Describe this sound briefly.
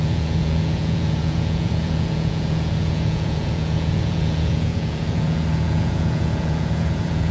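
Piston engine and propeller of a single-engine light aircraft running steadily in flight, heard from inside the cockpit: a loud, even drone with a strong low hum that holds its pitch throughout.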